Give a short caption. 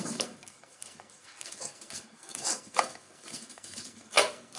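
Hand sanding and rubbing on the willow blade of a cricket bat.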